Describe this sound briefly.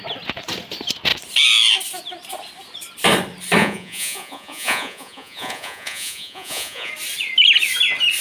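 Caged rose-ringed parakeets screeching.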